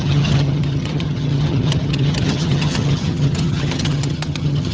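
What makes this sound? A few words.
vehicle interior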